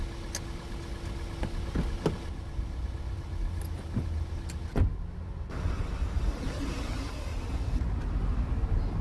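Car driving, heard from inside the cabin: a steady low rumble with a few sharp clicks, the loudest about five seconds in.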